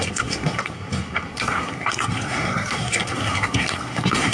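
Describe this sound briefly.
Close-up chewing of a mouthful of rice and beans: a scatter of short, sharp wet clicks and smacks, faint overall.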